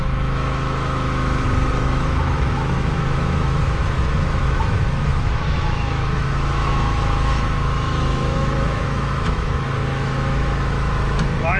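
Small gasoline engine of a Graco line-striping machine running steadily at an even speed.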